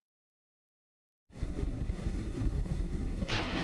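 Silence for about a second and a half, then a wakeboard tow boat's engine starts up in the mix abruptly, running steadily with wind on the microphone and rushing water. A hiss of spray grows louder near the end.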